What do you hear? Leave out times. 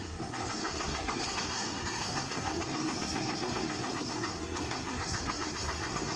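Hydraulic rock breaker on a CAT 320D excavator hammering rock in fast, continuous blows, over the steady run of the excavator's diesel engine.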